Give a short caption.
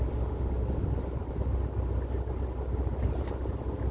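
Wind buffeting the microphone on the deck of a fishing boat at sea: a steady low rumble with a few faint ticks.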